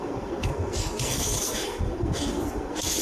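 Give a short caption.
Metal fork clinking and scraping against a metal plate while eating noodles.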